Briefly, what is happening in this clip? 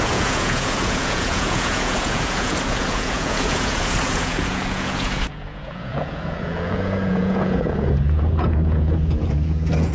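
A four-wheel-drive vehicle driving through a creek crossing: rushing, splashing water over the engine's steady note.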